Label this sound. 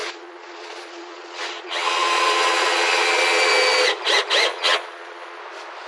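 drill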